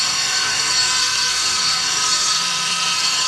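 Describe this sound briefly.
Desktop mini CNC metal lathe running, its spindle turning a pointed, bullet-shaped workpiece as the carbide insert tool cuts along the taper. It makes a steady high whine of several tones.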